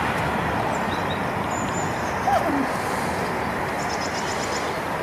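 Steady outdoor background noise, with a few faint high chirps and a brief high trill near the end.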